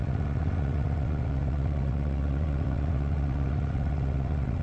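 Motorcycle engine running steadily as the bike is ridden slowly at about 25 km/h, an even, unchanging hum with no rise or fall in revs.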